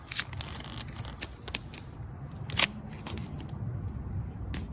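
Irregular small clicks, rustles and scrapes of hands working on small parts or materials, with one sharp louder click nearly three seconds in.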